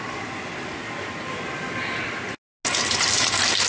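Breaded pork cutlets shallow-frying in hot oil in a metal pan: a steady sizzle. It cuts out for a moment about two and a half seconds in and comes back a little louder.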